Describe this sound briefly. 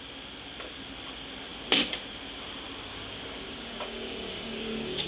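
Steady mechanical hum of room noise, like a fan or air conditioner.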